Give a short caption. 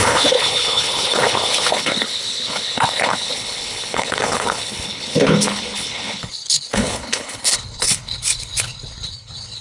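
Hands splashing and scooping through shallow stream water and mud.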